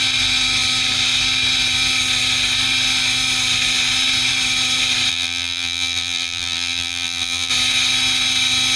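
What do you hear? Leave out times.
Small battery-powered portable blender running, blending milk.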